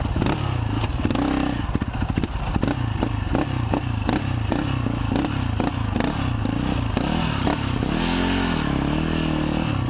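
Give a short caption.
KTM 450 XC quad's single-cylinder four-stroke engine running under throttle, with the chassis clattering and rattling over rough ground.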